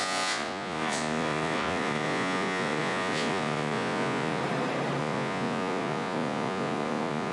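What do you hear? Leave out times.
Everett 10 hp abrasive chop saw running and grinding its wheel through a clamped metal part.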